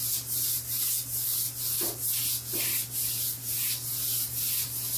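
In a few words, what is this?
paintbrush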